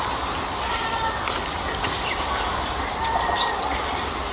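A few short, faint chirping animal calls, some high and curving in pitch, scattered over a steady outdoor hiss.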